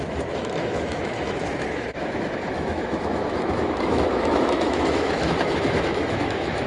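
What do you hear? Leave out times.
A 1926 Bassett-Lowke O gauge live-steam locomotive and its coaches rolling over old Mamod track.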